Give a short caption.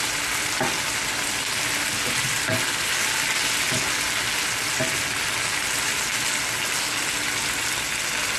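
Sliced tomatoes, bell peppers and onion sizzling in oil in a frying pan, a steady hiss, with a few light knocks of a wooden spatula stirring against the pan.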